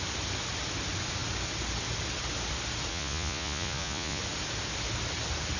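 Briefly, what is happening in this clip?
Steady rushing of a garden waterfall pouring over rocks into a pond.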